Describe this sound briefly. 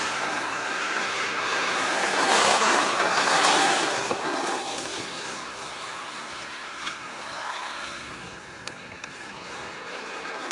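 Rental go-kart engines running on the track, getting louder and fading as karts pass, with the engine pitch rising and falling.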